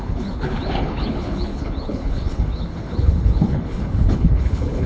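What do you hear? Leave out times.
Steady low background rumble.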